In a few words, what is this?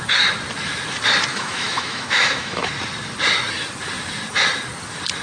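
breathing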